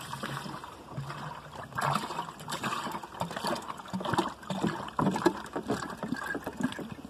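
Water being poured from a bottle into a plastic coolant expansion tank, trickling and gurgling unevenly, with short knocks from the bottle and funnel being handled. This is topping up the coolant.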